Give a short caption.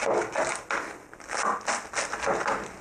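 Knife slicing through freshly baked, crisp-layered kol böreği (Sarıyer böreği) pastry.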